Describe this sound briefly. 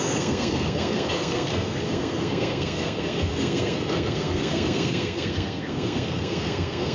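Steady loud running noise heard from inside a Kawasaki R211A New York subway car as it runs through the tunnel, wheels on the rails.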